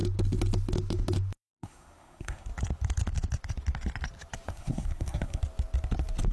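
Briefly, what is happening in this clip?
ASMR tapping: rapid fingertip taps directly on a Blue Yeti microphone's mesh grille, loud with a heavy low thud. After two brief cuts come lighter, brighter rapid taps on a faceted, diamond-patterned clear cup, with a faint ring.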